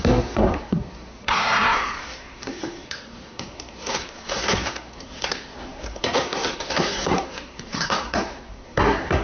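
A piece of sheetrock being handled on a plywood board: a string of knocks and taps as it is lifted, turned and set down, with a scraping rustle about one and a half seconds in.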